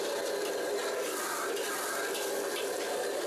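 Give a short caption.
Meat and vegetables sizzling in a steel wok over a gas wok burner, a loud steady noise, with a metal wok ladle scraping and clinking against the wok as the food is stirred and tossed.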